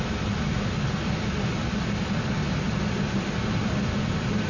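Steady low drone of a Mitsubishi Fuso Rosa minibus's diesel engine and road noise heard inside the passenger cabin while the bus is under way, with a brief hiss about four and a half seconds in.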